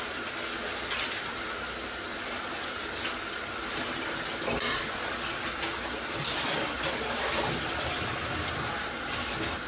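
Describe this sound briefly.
Sardines sizzling in a cast-iron skillet alongside a pot of water at the boil, a steady hiss that slowly eases.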